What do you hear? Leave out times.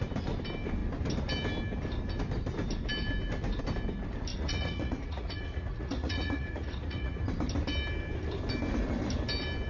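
Railroad wigwag crossing signal in operation.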